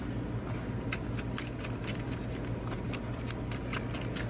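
Tarot cards being shuffled by hand: a run of light, irregular paper clicks and snaps over a steady low hum.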